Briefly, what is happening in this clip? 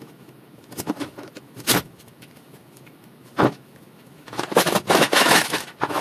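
Bicycle cable housing being handled and cut with a cable cutter: sharp separate snips and clicks, a burst of rustling and crackling of the plastic-coated housing, and a small end ferrule pushed onto a cut end.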